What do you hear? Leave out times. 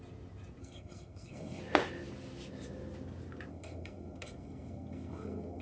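A blue paper shop towel rubbing and crinkling against a purple handlebar.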